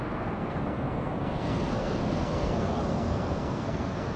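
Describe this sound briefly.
Sea surf breaking and washing in over the sand at the water's edge.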